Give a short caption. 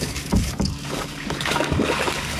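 A hooked smallmouth bass thrashing and splashing at the surface beside a kayak while the angler cranks a baitcasting reel.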